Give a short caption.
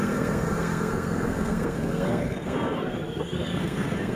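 A motor engine running steadily and loudly, with wind noise on the microphone; voices call out a few times over it.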